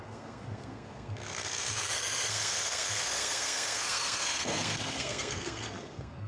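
Handheld electric drill with a small bit boring a hole through a PVC lampshade collar. The motor spins up about a second in with a high whine, runs steadily for a couple of seconds, then winds down with a falling whine.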